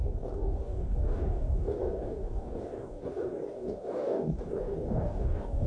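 Wind buffeting the microphone with a heavy low rumble, over steady footsteps on a dirt trail, a bit under two steps a second.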